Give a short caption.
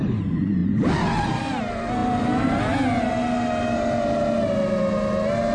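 FPV drone's electric motors whining, the pitch rising and falling with the throttle.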